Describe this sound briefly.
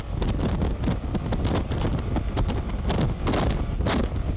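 Heavy wind buffeting on the microphone of a Suzuki GS150R motorcycle under way, over its single-cylinder four-stroke engine running at high revs as the bike speeds up past 100 km/h.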